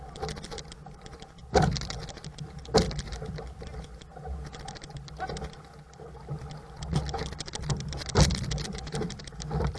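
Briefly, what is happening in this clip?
Outrigger canoe under way.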